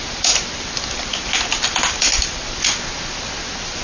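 Computer keyboard keys tapped in a short, irregular run of about eight separate keystrokes.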